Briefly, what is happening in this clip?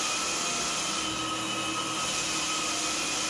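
Electric floor sanders running steadily on new hardwood: a handheld edger working along the wall, with a walk-behind floor sander.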